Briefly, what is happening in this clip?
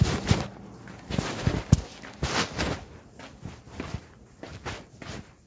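Handling noise from a camera carried in a coat pocket: fabric rubbing over the microphone with irregular knocks and thumps as the wearer moves.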